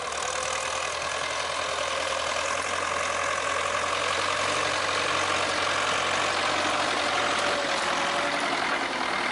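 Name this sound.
tractor engine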